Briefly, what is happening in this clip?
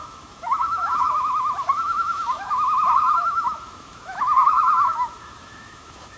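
A bird calling.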